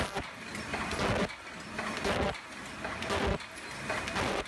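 MB-C12 medium-speed paper cup forming machine running, a loud mechanical clatter repeating about once a second with lighter knocks between.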